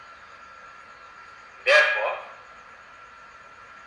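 A single short, loud animal call about two seconds in.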